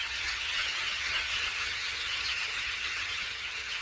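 Audience applause, a steady clapping that begins to fade near the end.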